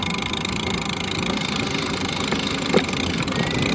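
Wind buffeting and tyre rumble on a bicycle-mounted camera while riding on pavement, with a single sharp click about three seconds in.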